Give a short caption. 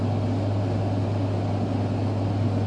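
Steady low hum with a faint, even hiss that does not change: background room noise.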